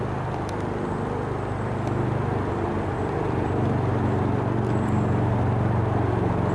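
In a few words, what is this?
engine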